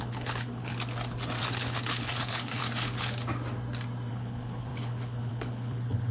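Foil sachet of soup-mix powder crinkling and rustling in the hand as it is shaken and emptied over a pot: a dense run of small crackles that stops about three seconds in. A steady low hum runs beneath.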